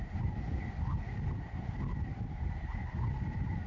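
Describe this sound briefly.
Boeing 747-400D jet engines on landing approach and touchdown, a steady whine at two pitches over a low rumble, with heavy gusty wind buffeting the microphone.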